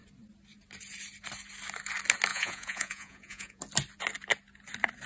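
Rolled paper tubes rustling and crinkling as they are handled and pushed together, with small sharp clicks and taps. It starts about half a second in.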